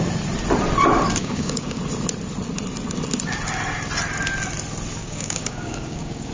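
Chickens calling, with the loudest call about half a second in, over a low steady background with a few sharp clicks.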